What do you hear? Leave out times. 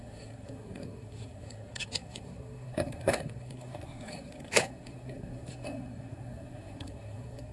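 A few sharp clicks and taps of small metal screws and hand tools being handled on a wooden bench seat, over a steady low background hum.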